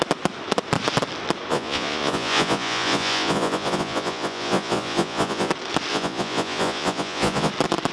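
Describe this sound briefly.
Fireworks display going at full pace.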